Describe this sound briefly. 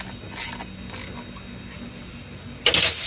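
Ratchet wrench clicking in short irregular runs as timing gear bolts are turned out.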